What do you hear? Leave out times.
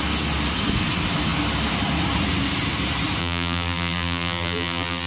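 Steady outdoor background noise: a low rumble with an even hiss over it, and faint high ticks scattered through.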